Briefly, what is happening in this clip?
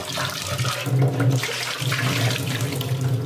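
Kitchen tap running into a stainless steel sink, the water stream splashing into and off steel pots as they are rinsed, with now and then a brief knock.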